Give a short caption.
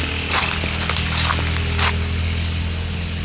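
Insects buzzing steadily at a high pitch.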